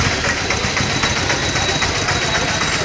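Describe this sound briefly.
Small vehicle engine running with a fast, even throb over a hiss of road and wind noise, slowly getting quieter.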